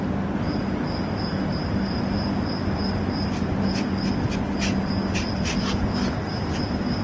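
Crickets chirping in a steady, pulsing high trill. From about halfway in, a run of quick, soft wet clicks comes in as a cat laps raw egg and milk from a plastic tray.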